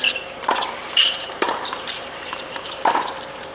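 Tennis ball bounced on a hard court before a serve: about five sharp, short knocks at uneven intervals.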